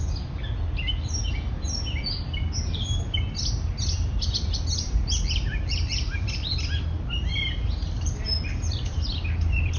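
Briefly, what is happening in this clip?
Several birds chirping and calling, many short high chirps overlapping one another, over a low steady rumble.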